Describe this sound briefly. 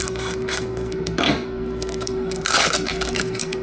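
Scissors cutting open a foil Pokémon booster pack.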